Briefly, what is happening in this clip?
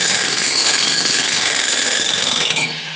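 Electric 16 kg demolition breaker hammering its chisel bit into concrete. It runs almost continuously, with a few short stops where the trigger is let off.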